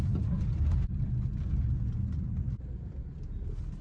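A car in motion: a steady low rumble of engine and road noise heard from inside the cabin. It eases off a little about three seconds in.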